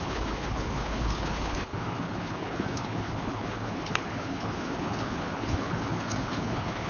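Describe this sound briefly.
Steady rain falling, an even hiss with a few sharp taps here and there.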